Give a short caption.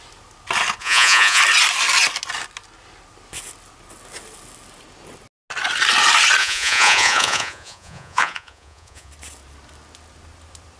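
A hand float scraping over wet concrete in short strokes, with scattered knocks.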